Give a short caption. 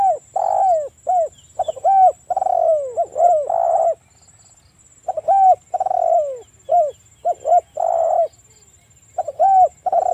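Spotted dove cooing in repeated bouts: runs of short coos that fall in pitch, several in quick succession.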